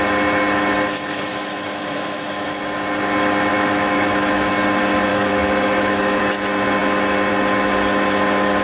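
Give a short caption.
Small metal lathe spinning up, its motor tone rising and settling.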